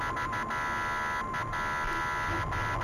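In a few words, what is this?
siren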